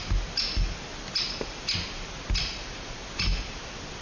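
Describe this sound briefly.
Footsteps at walking pace: a series of about nine short, sharp clicks, each with a soft low thud.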